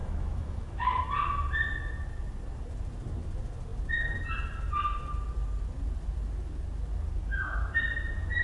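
A dog crying with high-pitched yelps and whines in three short bouts, a few seconds apart.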